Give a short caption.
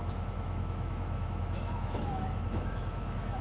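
Running noise inside a KiHa 220 diesel railcar under way: a steady low drone from the engine and running gear.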